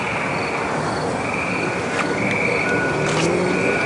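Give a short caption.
Evening chorus of calling insects.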